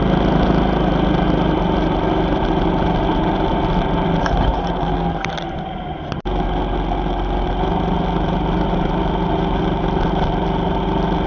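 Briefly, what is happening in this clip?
A vehicle engine running on the move, its note shifting a little with speed, with a few short quieter stretches.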